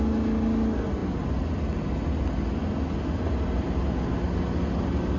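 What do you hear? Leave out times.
2001 Duramax LB7 6.6-litre V8 turbodiesel pulling under load, heard from inside the cab, with a steady low rumble.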